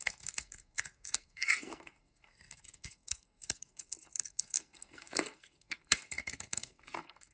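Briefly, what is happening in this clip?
Utility-knife blade shaving and scraping a bar of dry soap: a run of short, crisp crunching strokes at an irregular pace, with brief pauses between bursts.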